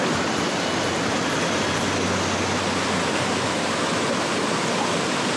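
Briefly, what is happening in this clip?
Small mountain stream rushing and splashing over rocks and little cascades in a steady, even rush of water.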